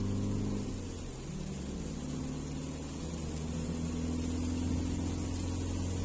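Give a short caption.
Car engine and road noise inside the cabin while driving, a steady low drone that slowly rises and falls in pitch.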